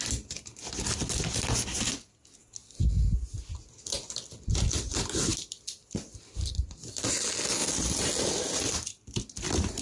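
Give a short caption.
Utility knife slitting packing tape along a cardboard box, with scraping, tearing and knocks as the cardboard is handled.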